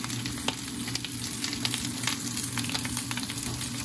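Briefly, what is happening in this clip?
Pieces of hairtail sizzling and crackling in hot oil in a pan: a dense, steady hiss with many small pops.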